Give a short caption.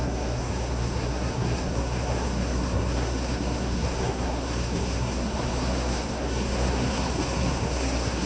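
Motorboat engine running steadily with a low hum as the boat cruises past, over the wash of its bow wake on the water.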